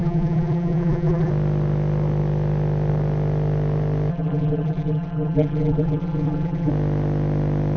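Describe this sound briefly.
Steady electrical mains hum, a buzz with a stack of fixed overtones that does not change at all.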